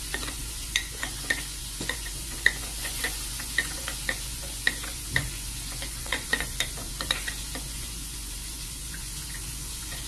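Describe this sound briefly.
A metal spoon stirring hot rice coffee in a glass tumbler, clinking irregularly against the glass in runs with short pauses, over a steady hiss.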